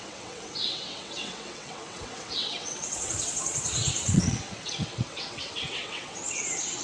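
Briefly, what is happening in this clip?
Birds chirping in short high-pitched phrases.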